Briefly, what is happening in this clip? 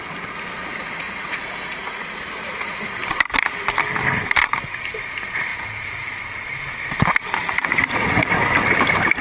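Scuba regulator exhaust bubbles heard underwater through a GoPro housing.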